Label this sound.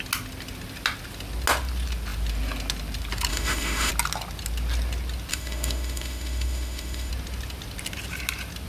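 pocket watch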